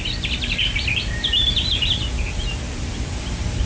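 Birds chirping: a rapid trill followed by quick warbling chirps, dying away a little past halfway, over a steady low rumble.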